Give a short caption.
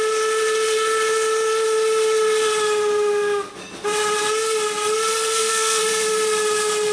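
Norfolk and Western Class M 4-8-0 steam locomotive No. 475 approaching and sounding its steam whistle in three long blasts, the last two separated by only a brief break. Before the whistle, the beat of the working locomotive's exhaust grows louder as it nears.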